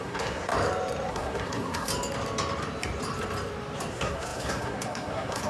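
A parrot moving about its wire cage: scattered light clicks and ticks of beak and claws on the bars and perch, with one louder knock just under a second in.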